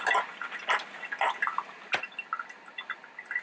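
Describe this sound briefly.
Melitta Gevalia BCM-4C four-cup drip coffee maker brewing: hot water sputtering and dripping through the filter basket in irregular small pops and drips.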